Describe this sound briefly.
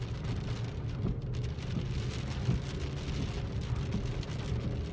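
Heavy rain falling on a car's roof and windshield, heard from inside the cabin as a dense, steady crackle over a low rumble from the moving car.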